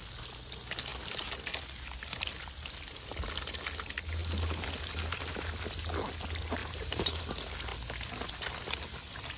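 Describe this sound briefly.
A run of light knocks and clinks.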